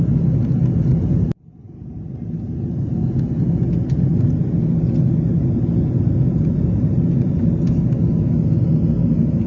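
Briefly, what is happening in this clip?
Steady low rumble of an airliner's jet engines heard inside the cabin while the aircraft rolls on the ground.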